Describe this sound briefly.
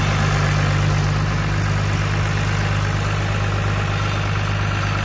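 John Deere 3350 diesel tractor engine running steadily while pulling a disc harrow through tilled soil.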